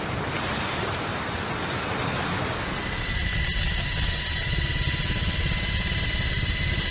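Fast-flowing floodwater rushing, then, about two and a half seconds in, the sound inside a helicopter cabin: a rapid rotor beat with a steady high whine from the turbine.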